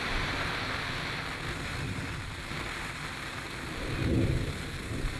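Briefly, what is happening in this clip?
Perro Cagón 'pooping dog' snake firework (a Cat. F1 serpiente) burning with a steady fizzing hiss.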